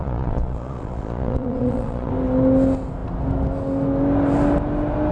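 Nissan Fairlady Z's 3.0-litre twin-turbo V6 heard from inside the cabin while accelerating, its note climbing steadily in pitch over about four seconds, over steady road and tyre noise.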